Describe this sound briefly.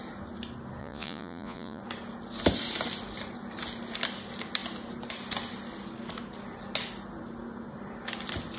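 A fingernail scratching and scoring lines into a hard bar of soap, making short, irregular crisp scratches and ticks.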